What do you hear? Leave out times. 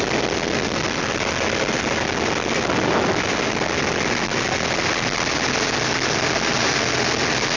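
Combine harvester running steadily while harvesting corn, heard from inside the cab: a loud, even machine drone with a low hum underneath.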